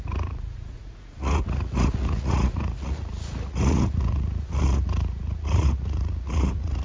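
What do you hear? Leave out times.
Siamese cat purring steadily in rhythmic pulses.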